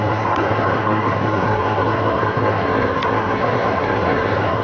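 Peak Tram funicular's haul cable running in the track at the station, a steady mechanical hum with a faint steady whine. Three sharp clicks stand out, about half a second in, in the middle, and near the end.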